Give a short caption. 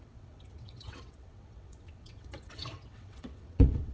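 Sake pouring from a bottle into a metal tablespoon and dripping into a pan of water, faint trickling and small ticks.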